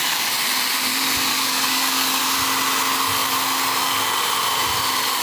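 Handheld electric angle grinder fitted with a sanding disc, running steadily with a high whine and a sanding hiss as it is worked over the wood of a cabinet.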